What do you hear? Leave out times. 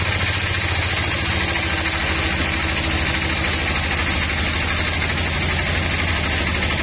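Band sawmill running, its blade cutting lengthwise through a large wooden slab: a steady low machine hum under a constant noisy sawing sound.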